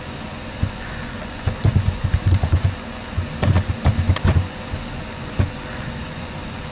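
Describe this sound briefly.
Steady background hum and hiss of a room or computer fan.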